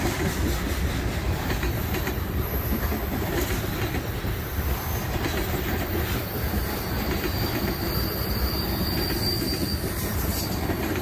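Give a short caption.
Loaded trash train's container cars rolling by: a steady rumble of steel wheels on the rails with rail-joint clatter. Thin, high wheel squeals come and go several times.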